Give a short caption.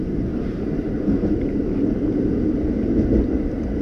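JR West 521 series electric train running, heard inside its leading car: a steady low rumble of wheels on rails that grows gradually louder as the train gathers speed.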